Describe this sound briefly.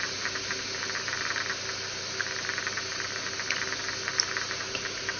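Thin stream of milk poured into a steel bowl of flour, a steady fine crackling patter as the liquid soaks into the powder.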